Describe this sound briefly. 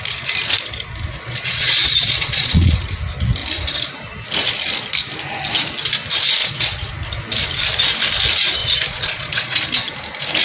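A bag rustling and small metal parts clinking in bursts as satellite dish mounting hardware is rummaged out for assembly.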